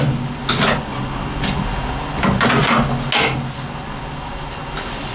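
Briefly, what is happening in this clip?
Cabinet roller towel machine being opened and loaded with a cotton towel roll: irregular clicks, knocks and clunks from the cabinet and roller mechanism as it is handled, over a steady low hum.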